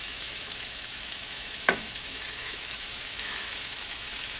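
Flour-dredged cube steaks sizzling in hot fat in a nonstick skillet as they sear, a steady hiss, with one sharp click about two seconds in.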